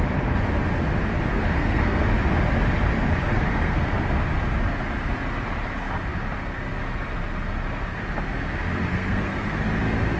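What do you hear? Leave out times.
A car driving slowly over rough pavement: steady engine and tyre noise.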